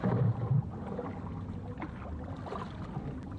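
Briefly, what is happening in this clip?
Paddle strokes in the water from a small outrigger canoe.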